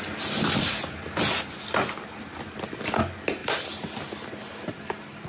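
Cardboard packaging being opened: a papery rustle as a printed sleeve slides off a box, then a few short sharp knocks, the loudest a little past the middle, as the box is handled on a wooden table and its lid is lifted.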